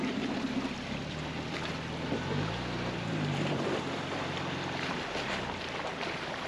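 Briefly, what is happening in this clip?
2022 Ford Bronco's engine rising and falling in revs as it crawls up a shallow rocky creek bed, over a steady wash of water splashing and tyres on wet rock.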